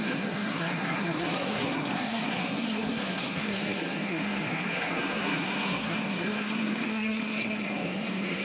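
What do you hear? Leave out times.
Several go-kart engines running at race speed on a dirt track, a constant layered drone whose pitches rise and fall as the karts accelerate out of the turns and lap past.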